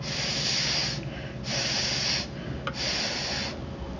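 Breath blown out three times close to the microphone over a spoonful of rice, each blow a hiss lasting about a second with short pauses between.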